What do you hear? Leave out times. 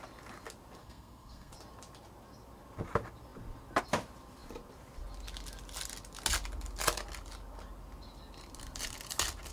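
Foil wrappers of 2023 Upper Deck Goodwin Champions trading-card packs being torn open and crinkled by hand.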